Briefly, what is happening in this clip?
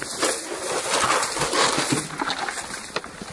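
Dairy goats jostling close around, rustling and scuffing through dry straw, with a few sharp knocks.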